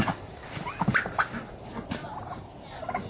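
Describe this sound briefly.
Domestic turkeys calling.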